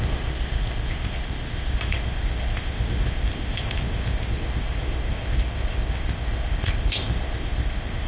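A few light clicks as a small precision screwdriver drives a screw into a plastic model part, the sharpest one about six and a half seconds in, over a steady low hum.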